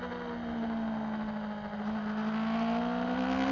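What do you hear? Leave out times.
BMW S1000RR's inline-four engine heard from onboard at race speed. Its pitch climbs and falls with the throttle.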